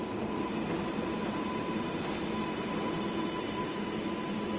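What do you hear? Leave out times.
R142A subway train pulling into the station and slowing to a stop: a loud rumble with wheels clacking over the rail joints, and an electric whine falling in pitch as it slows.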